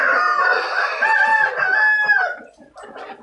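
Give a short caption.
KUB village chickens clucking and calling over one another, several birds at once.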